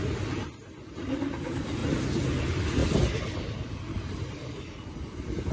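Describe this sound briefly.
Freight train's container wagons and vans rolling past: a steady rumble of steel wheels on rail, with irregular clacks of wheels over the rail joints.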